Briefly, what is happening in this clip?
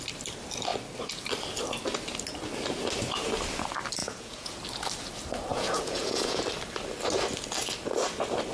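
Close-miked eating sounds: steady wet chewing of bolognese pasta with many small mouth clicks.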